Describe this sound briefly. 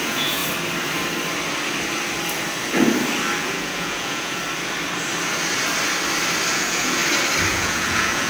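Steady machine noise from a CNC paper tube cutting machine, broken by five sharp knocks spread through.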